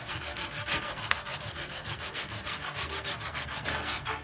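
Sandpaper rubbed by hand along a wooden window frame in quick back-and-forth strokes, several a second, stopping shortly before the end. It is sanding a knot filler repair flush with the wood.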